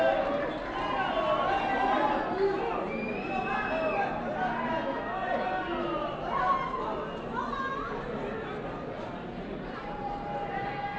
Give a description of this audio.
equipment used: Olympus LS-10 & OKM Binaurals, As the late night turns to early morning, the tuba plays on...